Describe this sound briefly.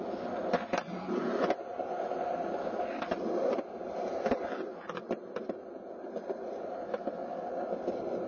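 Skateboard wheels rolling over concrete: a continuous rolling rumble, broken by frequent irregular clicks and knocks.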